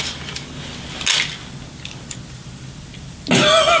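A few small clicks and taps as makeup items are handled, the loudest about a second in, over a quiet room. A short laugh comes near the end.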